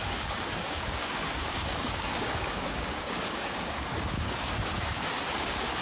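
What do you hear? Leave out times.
Small waves washing and splashing against the rocks of a seawall, with wind gusting on the microphone in uneven low rumbles.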